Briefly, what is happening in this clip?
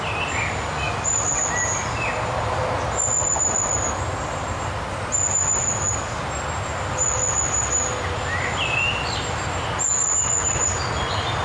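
Woodland countryside ambience.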